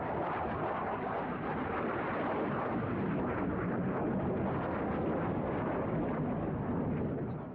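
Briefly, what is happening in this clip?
Military fighter jets flying low past.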